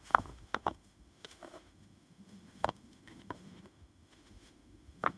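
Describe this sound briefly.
Rocks being set onto a stone fire ring, knocking against each other in a handful of sharp, irregular clacks.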